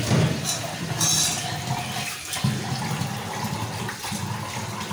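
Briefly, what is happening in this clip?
Wooden spatula stirring thin yogurt and gram-flour kadhi in a cooking pot: liquid sloshing.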